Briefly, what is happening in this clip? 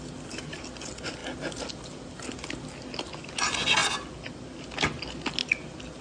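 A fork scraping and tapping on a plate, with chewing and crunching, over a steady hum.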